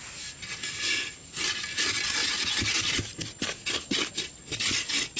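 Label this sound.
digging bar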